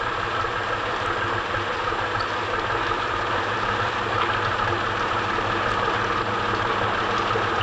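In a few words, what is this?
boat engine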